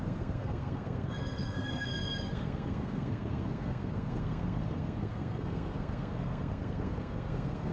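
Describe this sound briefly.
Trials motorcycle engine revving in short bursts as the bike is ridden up a bank section, over the steady rush of a fast stream and wind.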